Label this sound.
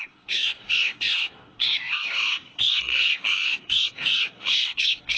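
parakeet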